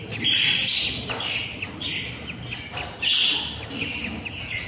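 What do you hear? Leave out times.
Newly hatched budgerigar chicks cheeping steadily in the nest box.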